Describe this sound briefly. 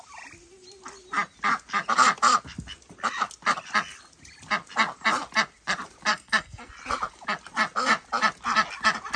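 A flock of domestic ducks quacking in repeated bouts of rapid calls, with short lulls between the bouts.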